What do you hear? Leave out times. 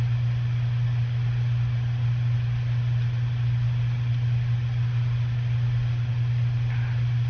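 A steady low hum that does not change in pitch or level, with no speech over it.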